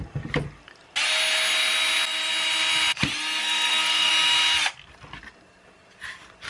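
Cordless drill-driver whirring steadily for about four seconds, backing screws out of the belt sander's housing. A click about three seconds in, after which the pitch dips briefly and settles.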